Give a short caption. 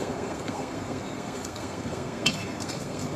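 Fingers mixing rice with mutton curry on a steel plate, with mouth-full chewing: soft wet squishes and a few light clicks.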